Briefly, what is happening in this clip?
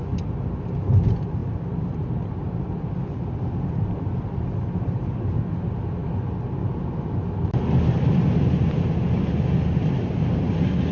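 Steady low rumble of a moving car's engine and tyres on the road, heard from inside the cabin.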